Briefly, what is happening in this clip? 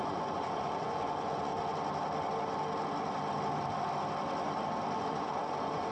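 Edgwick metal-turning lathe running steadily, its spindle and gearing giving a constant hum with a few fixed tones.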